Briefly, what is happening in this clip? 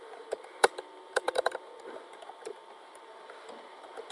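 Typing on a computer keyboard: irregular keystroke clicks.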